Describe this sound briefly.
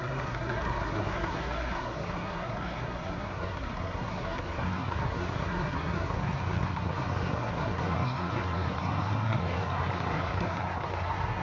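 Farm tractor's diesel engine running steadily.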